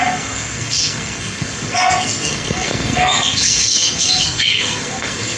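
Birds chirping: short calls about once a second, with a quick run of higher chirps in the middle.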